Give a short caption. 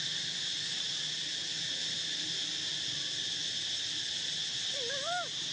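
Steady, high-pitched drone of insects in chorus.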